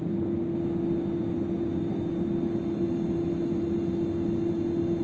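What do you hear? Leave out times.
First-generation (Series 1) metro train standing at the platform, its onboard equipment giving a loud, steady hum on one tone over a low rumble.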